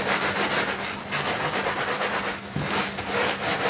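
Wooden rolling pin rolled back and forth over dry breadcrumbs in a plastic zip-top bag on a steel counter, crushing them finer: a gritty rubbing in repeated strokes.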